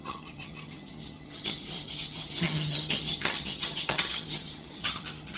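Wet, messy chewing and smacking of a mouth stuffed with a saucy chicken wing, with irregular squelching clicks that grow busier from about one and a half seconds in and a short muffled grunt near the middle.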